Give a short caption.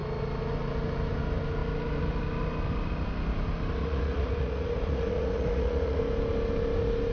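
Yamaha motorcycle engine running under way, with wind noise on the microphone.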